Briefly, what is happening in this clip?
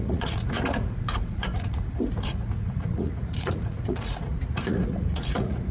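Ratchet wrench clicking in short irregular runs while tightening the front caster wheel bolt of a zero-turn mower, with a couple of sharp ringing metal clinks from tools.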